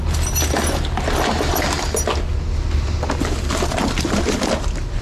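Hands rummaging through gear: irregular knocks, clatters and crinkles of a bottle, plastic items and a bag, over a steady low hum. The sound cuts off abruptly just before the end.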